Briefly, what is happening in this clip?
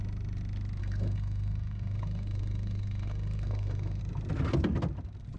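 A boat engine running steadily, a low even hum.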